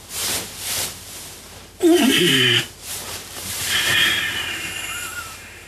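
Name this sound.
breathing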